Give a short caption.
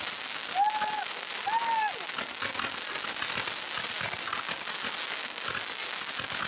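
Fireworks display: rising comets and small star bursts give a continuous dense crackle of many tiny pops.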